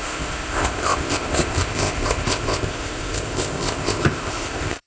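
Tailor's scissors cutting through dress fabric on a table: a quick run of short snips, about four or five a second, with one sharper click near the end. The sound then cuts off suddenly.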